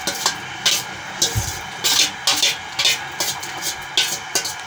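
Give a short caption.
Steel strainer clinking and scraping against the rim of a steel pressure cooker as soaked sabudana is emptied into it.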